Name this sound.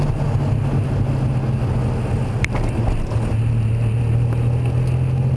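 car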